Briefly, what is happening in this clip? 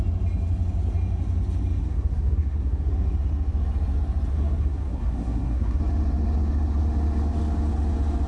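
Union Pacific manifest freight train's cars rolling past: covered hoppers and tank cars giving a loud, steady rumble of wheels on rail.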